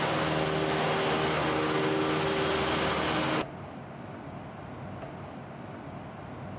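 Road traffic noise with a vehicle engine humming steadily. A little over halfway through it cuts off abruptly to a much quieter outdoor background with a few faint high chirps.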